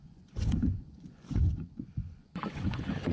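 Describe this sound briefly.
Handling noise on a kayak as a big pickerel is brought in from the net: a few dull thumps against the kayak.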